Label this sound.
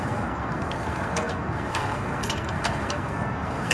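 outdoor ambience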